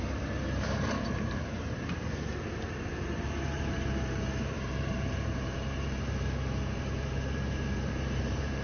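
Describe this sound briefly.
Komatsu PC195LC hydraulic excavator's diesel engine running steadily under load as the machine digs and swings to load a dump truck, with a few sharp knocks.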